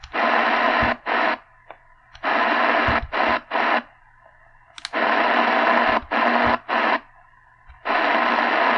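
Realistic DX-380 shortwave receiver hissing band static through its speaker in choppy bursts that cut to dead silence again and again as the frequency is stepped up: the radio mutes while tuning.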